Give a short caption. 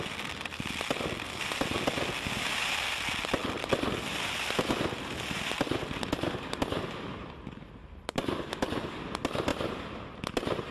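A Brothers 'Vega' 48-shot 500 g consumer fireworks cake firing: a fast run of tube shots and bursts in volleys with brief lulls between them.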